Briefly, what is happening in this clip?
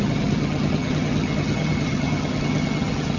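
1958 Chevrolet Viking 60 wrecker truck's engine idling steadily.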